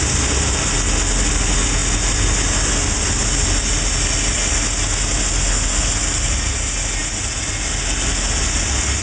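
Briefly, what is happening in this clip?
Butler Newall CNC cylindrical strut grinder running, its wheel grinding a long metal shaft under flowing coolant: a steady hiss over a low machine hum.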